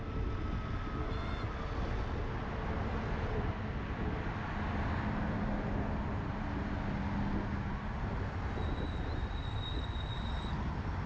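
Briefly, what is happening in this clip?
Wind buffeting an action camera's microphone while riding an electric scooter at about 23 km/h, with tyre and road noise and a faint steady whine.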